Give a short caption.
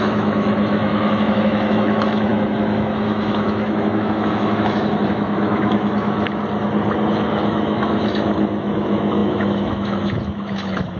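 Motorboat engine droning steadily as it passes on the river.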